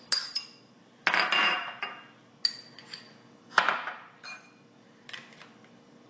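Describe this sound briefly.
Spoon clinking and scraping against a bowl while mixing spices into boiled chana dal, in irregular strokes with short pauses.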